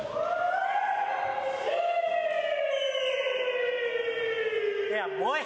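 A single long held voice-like note, sliding slowly down in pitch and breaking into a fast wobble near the end.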